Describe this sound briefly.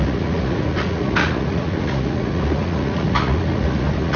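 Indesit IDC8T3 condenser tumble dryer running on high heat: a steady low hum of its motor and fan as the drum turns.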